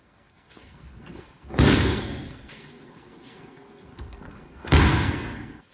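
Two breakfalls onto tatami mats, each a loud thud of a body hitting the mat, about two seconds in and again about five seconds in, each ringing briefly in the hall.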